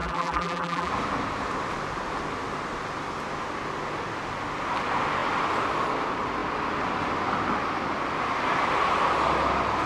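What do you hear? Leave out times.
Street traffic noise.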